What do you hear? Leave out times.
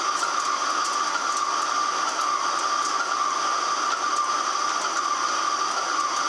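Microcut BNC-6500 heavy-duty flat-bed lathe taking a continuous cut on a large metal workpiece: a loud, steady machining noise with a constant mid-pitched tone running through it.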